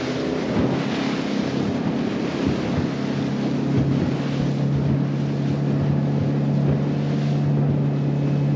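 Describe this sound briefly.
Small boat's motor running steadily under way, with water rushing past the hull and wind buffeting the microphone.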